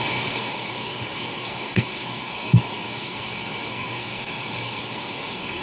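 A single sharp click about two seconds in, then a softer, duller knock under a second later, over faint room tone.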